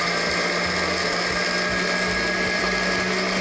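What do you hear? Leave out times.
Countertop blender motor running steadily, blending scoops of ice cream with milk into a thick milkshake, with a steady hum under the whirring.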